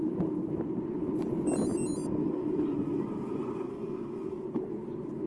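Mountain bike rolling on asphalt: steady rolling noise from the knobby tyres mixed with wind on the microphone. A brief high chattering sound about one and a half seconds in.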